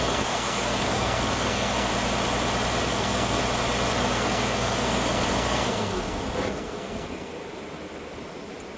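Mercedes-Benz OM 473 LA inline-six diesel engine of a Claas Lexion 770 combine harvester running steadily, heard with the engine cover open. About five and a half seconds in it shuts off and winds down, falling in pitch, leaving a fainter steady whoosh.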